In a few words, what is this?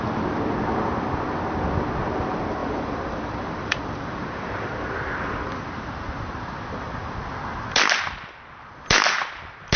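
rifle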